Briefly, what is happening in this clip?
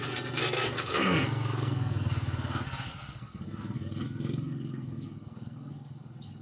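Engine of a passing motor vehicle.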